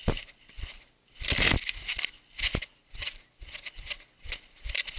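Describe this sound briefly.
Brush, twigs and leaf litter scraping and crackling against a camera strapped to a running dog's head, with many quick knocks as it moves.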